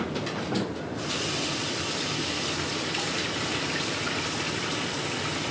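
A few light clicks and knocks, then a bathroom sink's single-lever mixer tap running steadily into the basin from about a second in, cutting off suddenly near the end.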